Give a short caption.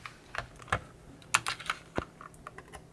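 Irregular light clicks and small scrapes of a screwdriver working on the plastic case of a Commodore 774D calculator as it is opened, over a faint steady hum.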